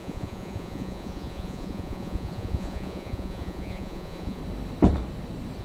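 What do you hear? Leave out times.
Railway station ambience: a steady low rumble from trains, growing slightly louder.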